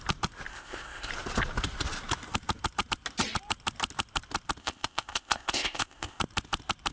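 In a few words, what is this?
airsoft rifle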